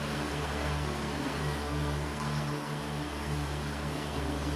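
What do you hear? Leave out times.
Car engine running low and steady as a Volkswagen Golf pulls up and stops.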